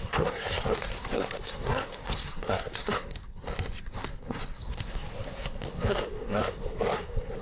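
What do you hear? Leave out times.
Crisp crunching and chewing of frozen ice coated in matcha powder, bite after bite in a dense, steady run.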